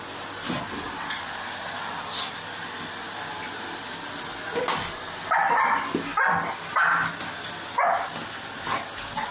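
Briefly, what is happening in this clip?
A dog barking in repeated flurries at a vacuum cleaner that it is attacking.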